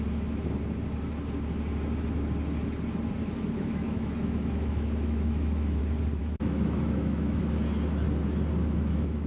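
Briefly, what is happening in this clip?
Ferry's engines running with a steady low hum, heard on board.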